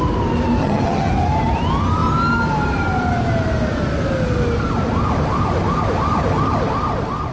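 Emergency-vehicle sirens: two long wailing tones, one falling slowly and one rising then holding, then a fast up-and-down yelp from past halfway, over a low rumble.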